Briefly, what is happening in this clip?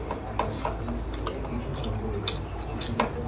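Person eating rice and fish by hand: wet chewing and lip-smacking with fingers working the rice on a steel plate, heard as irregular sharp clicks and smacks over a low steady hum.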